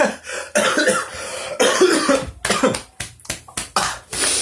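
A man laughing hard in breathless, coughing bursts.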